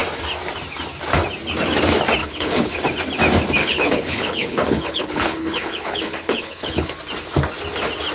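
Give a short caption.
A box of young broiler chicks peeping continuously, many short high peeps overlapping, with paper bedding rustling and crinkling as it is handled.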